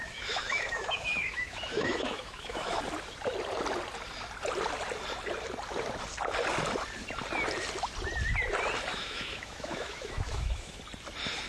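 Irregular water splashing and sloshing in the shallows as a hooked fish is played on a fly rod, with short bird chirps at several points.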